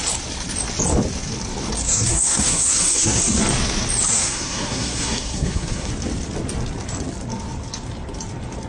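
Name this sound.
grain truck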